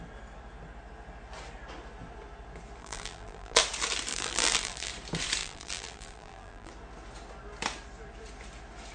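A cardboard hanger box of trading cards being handled and opened, with a burst of crackling and crinkling of cardboard and plastic wrap about three and a half seconds in that lasts about two seconds, then a sharp click a little later.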